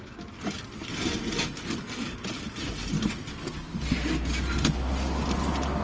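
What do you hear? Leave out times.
Clunks, knocks and rustling of a steel scooter frame and a cardboard box being shifted around in a car's back seat.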